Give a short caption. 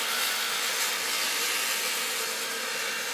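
Handheld hair dryer blowing steadily against a car's sheet-metal body panel, heating the metal around a dent: an even rush of air with a thin, constant motor whine.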